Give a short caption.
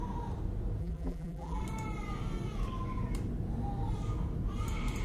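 Scattered computer mouse clicks over a steady low hum.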